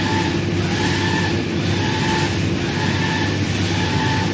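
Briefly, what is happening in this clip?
UV flatbed printer's printhead carriage shuttling back and forth along its gantry.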